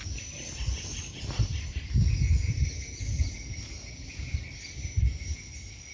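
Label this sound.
insects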